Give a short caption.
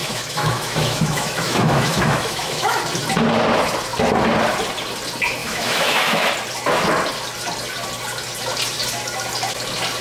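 Water trickling and splashing inside running aeroponic tower gardens.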